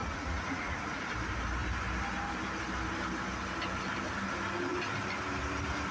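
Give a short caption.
Cabin noise of a moving MSRTC diesel bus: the engine runs steadily under the rumble and hiss of the road.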